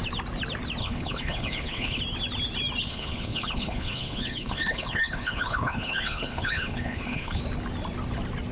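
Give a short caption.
Many birds chirping and singing at once, with rapid repeated trills and sharp calls overlapping without a break, over a steady rush of water and a faint low hum.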